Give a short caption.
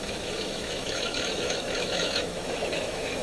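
Small aluminium Sea Nymph 12K boat being pushed off a submerged boat trailer.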